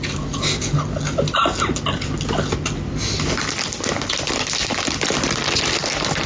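A thin plastic food bag crinkling and rustling as hands dig into it, starting about halfway through after a few light clicks.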